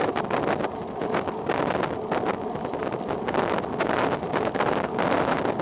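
Wind buffeting the microphone of a camera on a moving bicycle: a gusty, uneven rushing noise that comes in frequent short flare-ups.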